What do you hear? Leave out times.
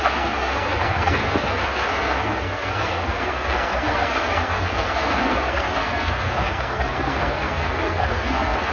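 River water rushing steadily over a shallow, stony riverbed.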